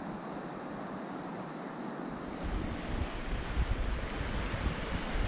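Wind buffeting the microphone over a steady rushing noise, the gusts growing stronger about two and a half seconds in.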